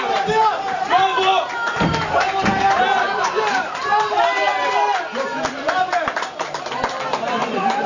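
Small crowd of football spectators shouting and cheering a goal, several voices overlapping with no pause, and scattered sharp clicks throughout.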